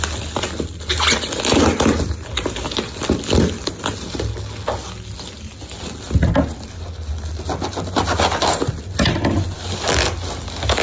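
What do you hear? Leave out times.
Plastic bubble wrap being crinkled and pulled off a long wrapped tube: irregular crackling and rustling.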